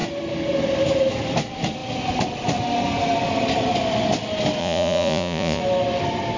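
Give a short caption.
JR West electric commuter train pulling into the station. Wheels click over the rail joints while the traction motors whine, several tones falling in pitch as the train slows.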